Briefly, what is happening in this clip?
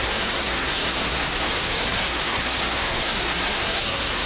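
Steady hiss of recording noise from the microphone, with a faint low hum underneath. Nothing else stands out.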